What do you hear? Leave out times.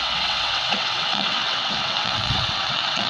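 Greens and tomato sautéing in a steel pan over a wood fire: a steady sizzling hiss as they are stirred with a spatula.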